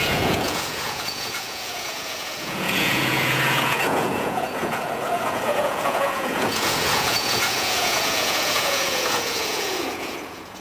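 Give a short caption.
Truck and car noise from crash-test footage, heard in several abruptly cut sections.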